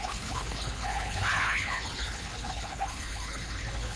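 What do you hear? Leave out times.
A rooster crowing, with other birds calling.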